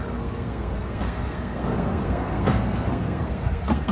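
Taipei Metro C301 train starting to pull out of the platform: a steady low rumble that grows louder about two seconds in, with a few sharp clicks and knocks.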